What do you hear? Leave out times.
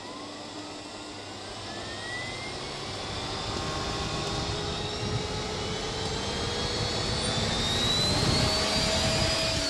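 Miele S5210 canister vacuum cleaner switched on.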